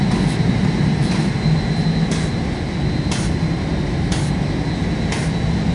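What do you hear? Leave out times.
Sorbini roller coating machine running.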